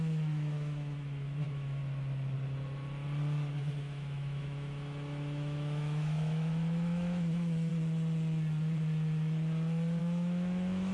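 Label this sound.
race car engine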